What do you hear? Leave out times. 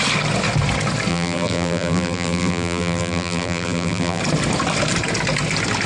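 Water splashing and sloshing as hands rummage through a tub of water among plastic bottles.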